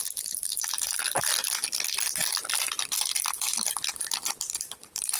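Small plastic zip-lock bag crinkling and rustling as it is handled in the fingers, a quick irregular run of crackles.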